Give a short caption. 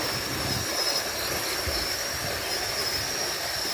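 Night river ambience: an even wash of flowing water with a steady high insect chirring above it, and a few soft low knocks from wading and handling the net.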